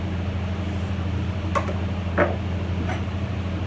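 Three light knocks of crockery on a kitchen worktop, about a second apart, the middle one the loudest, over a steady low hum.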